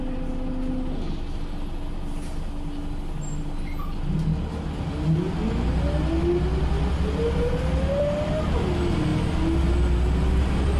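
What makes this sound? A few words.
bus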